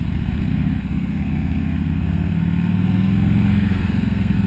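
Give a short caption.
Motorcycles idling with a steady low throb, the nearest a Buell XB12S V-twin.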